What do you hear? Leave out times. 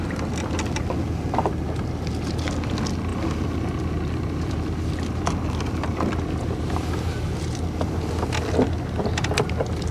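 A gill net being hauled by hand over the side of a wooden boat: irregular splashes, drips and knocks as wet net and floats come over the gunwale and land on the deck. A steady low motor hum runs underneath.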